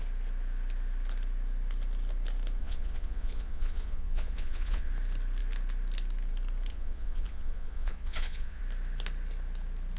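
Scattered light clicks and ticks over a steady low electrical hum, with a brief flurry of clicks near the end.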